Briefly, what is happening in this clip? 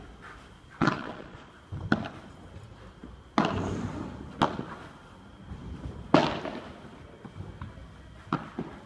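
Padel rally.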